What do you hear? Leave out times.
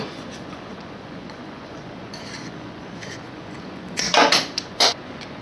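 Handling sounds on a wooden tabletop.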